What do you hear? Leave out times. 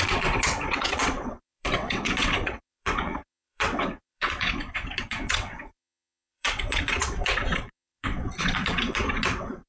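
Typing on a computer keyboard: runs of quick key clicks with short pauses between them.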